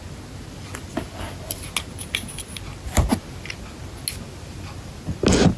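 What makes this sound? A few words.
plastic model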